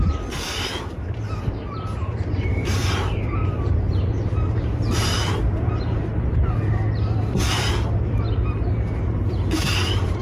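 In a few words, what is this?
breathing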